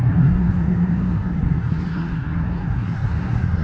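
A steady low mechanical hum over an even hiss, like a motor running at a constant speed.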